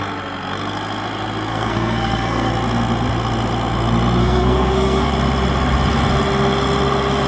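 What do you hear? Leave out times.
Kubota M6040SU tractor's diesel engine working under load, pulling a trailer of rice sacks through soft, muddy paddy.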